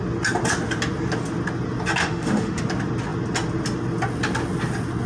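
A dog's claws and paws clicking and scrabbling on the rungs of a stepladder and over the tailgate of a truck bed as it climbs up. There is a run of irregular sharp taps, loudest about half a second in and again around two seconds in, over a steady low hum.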